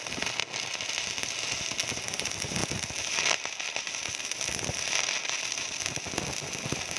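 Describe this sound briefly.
Stick-welding arc from an inverter welder burning a 6013 electrode.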